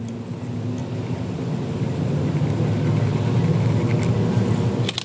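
A steady low mechanical rumble, like a running engine, growing gradually louder and cutting off abruptly about four and a half seconds in.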